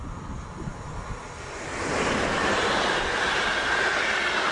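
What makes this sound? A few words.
passenger train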